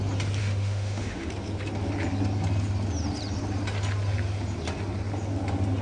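Electric motor of a makeshift monkey-lift hoist humming steadily as it winches a skip bucket up the wall on its wire, dipping briefly about one and a half seconds in and again near five seconds. Scattered light clicks and knocks, and a couple of short bird chirps.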